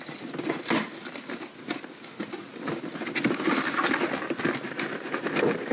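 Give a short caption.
Cardboard toy box being opened by hand, its packing tape cut and pulled.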